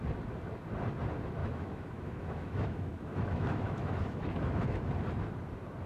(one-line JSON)
{"title": "Digulleville, France - Wind thru window van", "date": "2015-12-08 16:30:00", "description": "Wind thru window's van, Zoom H6", "latitude": "49.72", "longitude": "-1.85", "altitude": "5", "timezone": "Europe/Paris"}